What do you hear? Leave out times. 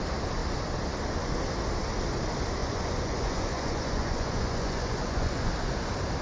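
Steady roar of rushing water from Randha Falls, a large waterfall: a full, even hiss with a deep rumble underneath.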